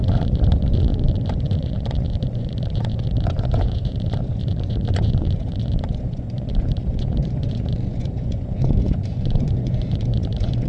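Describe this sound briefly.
Road bicycle in motion heard from a bike-mounted camera: steady rumble of wind on the microphone and tyres on asphalt.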